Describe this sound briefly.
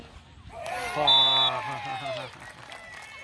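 Several voices shouting and calling at a soccer game, many overlapping at once.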